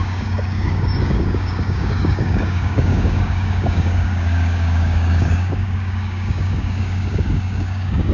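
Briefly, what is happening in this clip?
Heavy diesel construction machinery running with a steady low drone.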